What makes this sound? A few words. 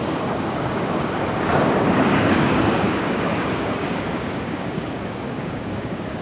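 ocean waves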